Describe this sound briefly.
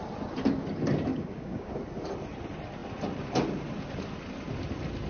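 Kubota compact tractor's diesel engine running as it drives off, towing a metal trailer that rattles and gives a few sharp clanks as it bounces over the ground. The sound fades slightly as it moves away.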